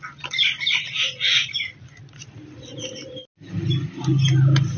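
Small birds chirping with scattered light clicks, then, after a brief break, a steady low hum takes over as the loudest sound.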